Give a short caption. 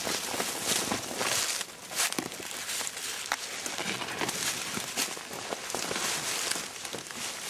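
Footsteps pushing through dry leaf litter and woody undergrowth.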